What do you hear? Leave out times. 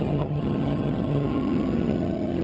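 Holden Commodore VZ V8 Supercar's V8 engine at racing speed, heard from inside the cockpit. The revs climb repeatedly through the gears and fall back under braking for corners.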